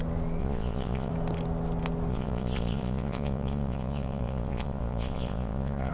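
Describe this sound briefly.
Gray squirrel crunching and gnawing a peanut close up, a rapid, irregular run of sharp crackling clicks, over a loud, steady low machine hum.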